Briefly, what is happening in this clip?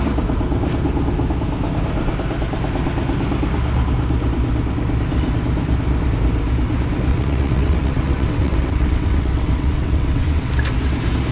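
An engine running steadily at idle with a low, even rumble, broken by a few sharp metal clicks and clanks.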